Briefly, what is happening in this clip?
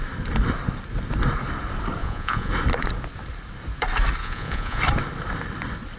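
Kayak paddle strokes splashing and dipping in flowing river water, over a steady rush of water along the hull.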